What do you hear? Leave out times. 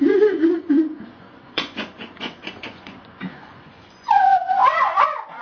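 West Highland white terrier whining and whimpering.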